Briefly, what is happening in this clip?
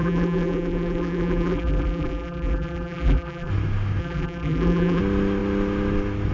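2021 Yamaha MT-09's 890 cc inline-three running through an un-baffled Akrapovic carbon full-system exhaust, riding in traffic.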